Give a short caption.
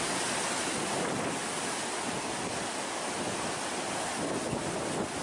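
Atlantic surf stirred up by Hurricane Dorian, waves breaking in a steady rush of noise, with wind blowing across the microphone.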